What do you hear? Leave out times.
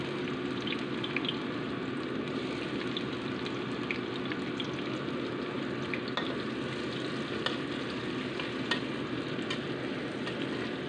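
Sliced onion sizzling steadily in hot oil in a steel wok as it is stir-fried with a metal spatula, with sharp ticks and pops now and then.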